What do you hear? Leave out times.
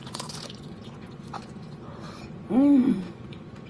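Close-miked chewing of a crunchy hard-shell chicken taco.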